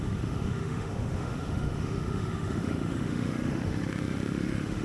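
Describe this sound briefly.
Enduro motorcycle's engine running continuously, its speed rising and falling a little now and then.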